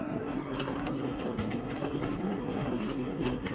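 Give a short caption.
Solar-powered miniature railway train running along its narrow-gauge track: a steady wheel-on-rail rumble with scattered clicks from the rail joints.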